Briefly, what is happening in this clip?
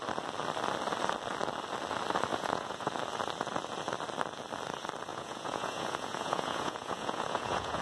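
Steady monsoon rain, a dense even hiss of falling drops.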